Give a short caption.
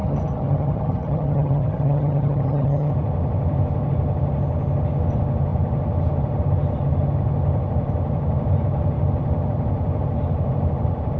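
Caterpillar C9 ACERT diesel engine of a 2004 Neoplan AN459 articulated bus, heard from on board, running steadily at one even pitch.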